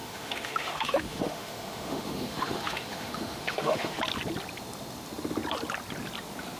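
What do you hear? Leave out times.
Kayak paddle strokes through calm water: the blades dip and pull on alternating sides.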